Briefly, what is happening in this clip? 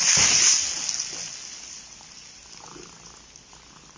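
Domestic cat purring softly.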